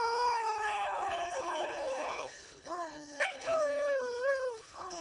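Schnauzer-terrier mix dog howling: several drawn-out howls, each rising then sliding down in pitch, with short breaks about three seconds in and near the end. A person howls along at a lower pitch.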